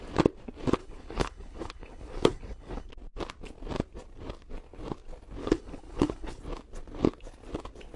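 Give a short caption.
Close-miked crunching of shaved ice: a metal spoon digging into a glass bowl of shaved ice, and the ice being bitten and chewed.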